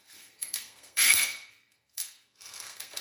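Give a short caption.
Scattered metallic clicks and clinks from a key being worked in a drilled-out door lock cylinder.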